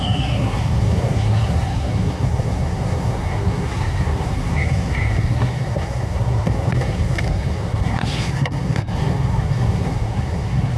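Outdoor forest ambience: a steady low rumble with a falling high squeak at the very start and a few short high chirps, plus scattered sharp clicks and taps, the loudest a little past the middle.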